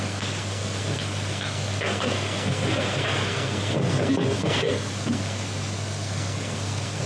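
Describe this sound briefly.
Room tone.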